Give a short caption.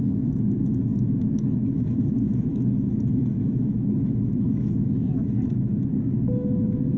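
Airbus A330 cabin noise in cruise: a steady, loud, low rush that does not change.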